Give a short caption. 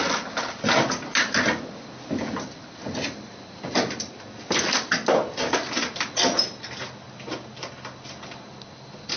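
Footsteps scuffing and crunching over rubble on a decayed stairway and floor.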